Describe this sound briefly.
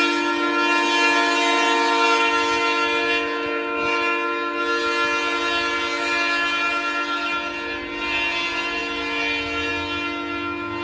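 Union Pacific freight locomotive's air horn sounding one long chord of several notes, fading slowly as the train moves away.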